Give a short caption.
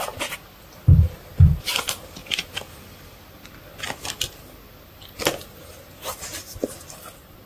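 Paper packaging being handled and unwrapped, in two long stretches of rustling and crinkling with a few soft thumps in between.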